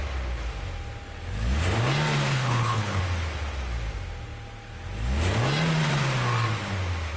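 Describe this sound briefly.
Honda CRX VTEC's 1.6-litre twin-cam four-cylinder revved from idle with the car standing still.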